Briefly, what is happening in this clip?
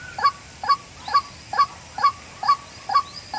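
White-breasted waterhen calling.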